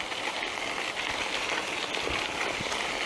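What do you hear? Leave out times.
Bicycle tyres rolling over a gravel dirt road, a steady crunching crackle of small stones under the wheels.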